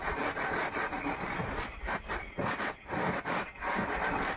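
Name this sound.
mortar scraping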